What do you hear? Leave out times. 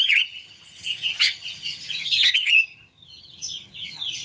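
Sooty-headed bulbul (kutilang) singing vigorously and without pause: quick chattering and whistled notes.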